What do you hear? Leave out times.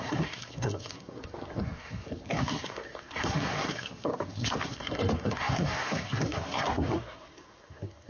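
Rowboat being rowed.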